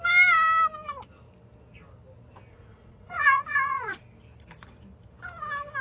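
A domestic cat meowing three times: a loud meow that drops in pitch at its end, a shorter one a couple of seconds later, then a longer, wavering meow near the end.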